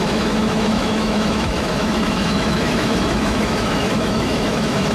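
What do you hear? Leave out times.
Freight train rolling past: a steady rush and rumble of wheels on the rails, with faint ringing tones running through it.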